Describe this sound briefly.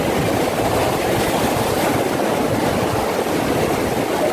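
Sea surf: small waves breaking and washing up the shore in a steady rush of water noise.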